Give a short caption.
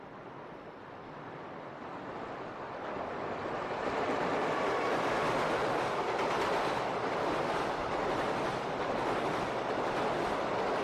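JR Freight EF210 electric locomotive and its long container freight train running over a steel girder railway bridge.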